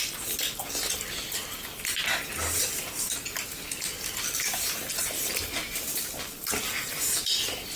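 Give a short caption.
Eating at a table: irregular clicks and clinks of fingers and food against ceramic plates and dishes, with chewing and lip smacks.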